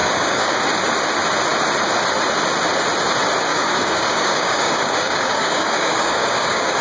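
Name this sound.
stream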